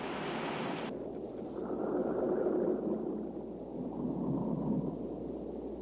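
Sea water splashing and churning as a long coring cylinder is dropped into the ocean; about a second in the sound turns abruptly muffled and low, a rushing of water and bubbles as the cylinder sinks.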